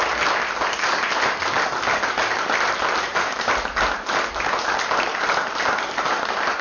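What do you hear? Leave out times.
An audience applauding: loud, dense clapping from many hands that starts suddenly and holds steady.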